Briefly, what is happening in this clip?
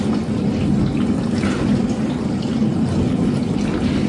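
Ariston dishwasher running in test mode: a steady hum from the machine with water splashing and dripping inside the tub.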